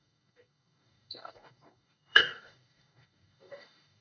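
A person tasting red wine, sipping and drawing air through it in the mouth: soft slurping sounds, with one sharper, louder slurp a little past halfway.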